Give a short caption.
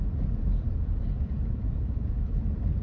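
Steady low rumble of a car driving in traffic, heard from inside the cabin: road and engine noise with no sudden events.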